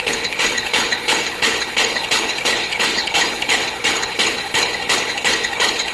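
Inertial propulsion engine prototype, a modified Dean drive, running: a steady mechanical whine with a sharp, regular knock a little over twice a second. It starts and stops abruptly.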